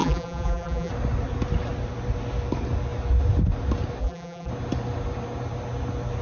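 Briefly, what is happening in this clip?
Tennis rally.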